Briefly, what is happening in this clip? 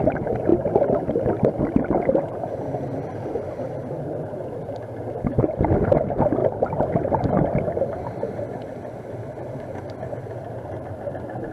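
Scuba exhalation bubbles rushing past an underwater camera housing.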